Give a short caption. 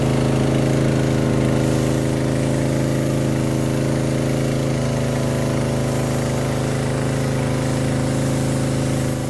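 Kärcher 3000 PSI pressure washer's 9 hp Honda single-cylinder four-stroke engine running steadily, with the hiss of the high-pressure jet spraying onto concrete.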